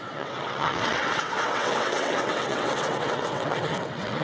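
Blue Angels F/A-18 Hornet jets flying low over the crowd: a loud, steady rushing jet-engine noise that swells about a second in and holds.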